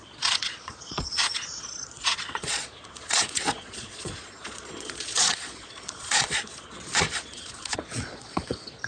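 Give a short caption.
Knife chopping fresh herbs on a wooden cutting board: a run of sharp, irregular strikes.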